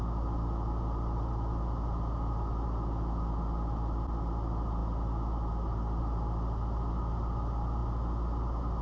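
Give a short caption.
Cessna 172's piston engine and propeller droning steadily in the cockpit on a night final approach, the sound muffled with little treble.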